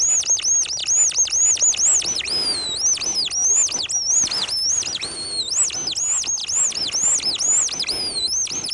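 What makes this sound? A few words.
squirrel call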